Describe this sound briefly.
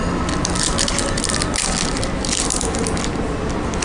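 Foil trading-card pack wrapper being torn open and crinkled by hand: a run of short crackling tears.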